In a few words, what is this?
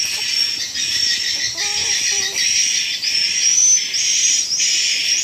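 insect chorus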